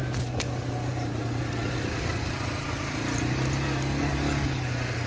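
Motorcycle engine running steadily while riding, its pitch dipping slightly around the middle and rising again, with two sharp clicks about half a second in.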